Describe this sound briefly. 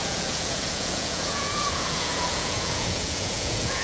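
Steady rushing of running water, with faint voices far off.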